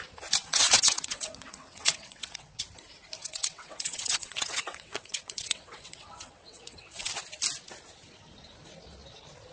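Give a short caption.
Plastic piping bag crinkling as it is squeezed, pushing whipped cream out through the nozzle in several separate bursts, with small clicks and rustles between.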